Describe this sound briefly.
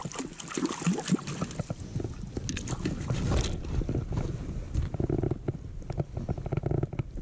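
Irregular crackling and knocking handling noise close to the microphone, over a low rumble of wind on the microphone.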